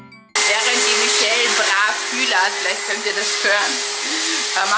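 An electric appliance with an air-blowing motor running: a steady rushing noise with a constant hum that cuts in suddenly about half a second in.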